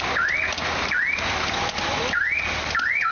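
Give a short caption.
Police motorcycle siren giving short, rising whoops, about seven in irregular clusters, each sweeping up in pitch and dropping back sharply.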